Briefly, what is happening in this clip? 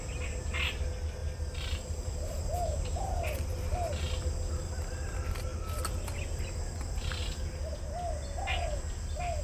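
Crickets or other insects trilling steadily at a high pitch.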